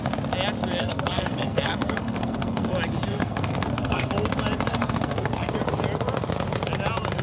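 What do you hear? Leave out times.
A pack of racing lawn mowers, their small engines running hard around a dirt oval track.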